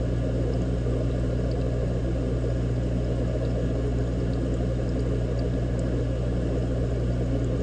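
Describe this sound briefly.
Steady, muffled low hum and rush of an aquarium's aeration, air bubbling up in columns, heard underwater inside the tank.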